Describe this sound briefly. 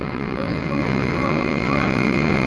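Incheon Airport maglev train approaching and gliding past on the next track: a steady electric hum and a high whine with no wheel-on-rail clatter.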